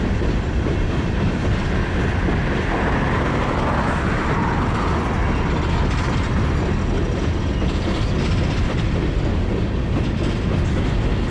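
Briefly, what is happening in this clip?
Freight train of open-top hopper cars rolling past, its steel wheels running on the rail in a steady, unbroken noise.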